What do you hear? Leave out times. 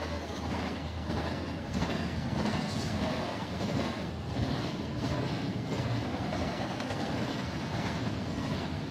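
Double-stack container train's well cars rolling steadily past: a continuous rumble of steel wheels on rail, with the clickety-clack of wheels crossing rail joints.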